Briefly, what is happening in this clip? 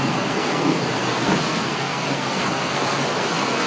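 Rushing river water and wind on the microphone, with an outboard motor humming steadily underneath.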